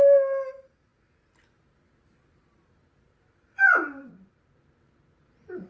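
A borzoi's vocal calls. First comes a short, level-pitched howl-like call. About three and a half seconds in there is a longer call that slides down steeply in pitch, and near the end a brief falling call.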